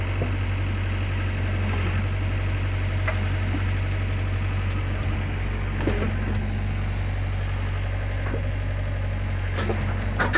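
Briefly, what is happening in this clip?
Komatsu WB-150AWS backhoe's diesel engine running steadily while its hydraulic thumb and bucket grab logs.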